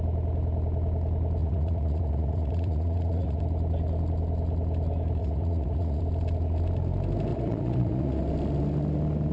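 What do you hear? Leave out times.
Piper PA-28-181 Archer II's four-cylinder Lycoming O-360 engine and propeller, heard from inside the cockpit. It runs at low power.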